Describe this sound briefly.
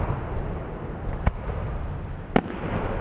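Aerial firework shells bursting one after another.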